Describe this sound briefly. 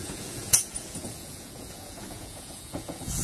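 GWR Manor Class 4-6-0 steam locomotive in steam.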